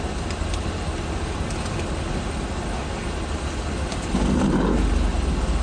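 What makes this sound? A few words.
traffic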